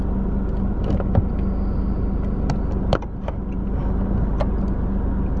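Steady low hum inside a car, with a constant droning tone, broken by scattered clicks and knocks as a camera is handled and set up on the passenger side. The sharpest knock comes a little past halfway.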